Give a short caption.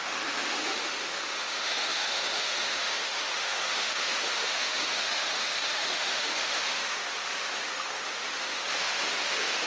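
Small sea waves breaking on the beach.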